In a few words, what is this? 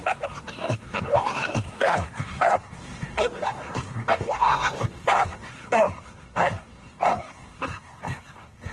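dog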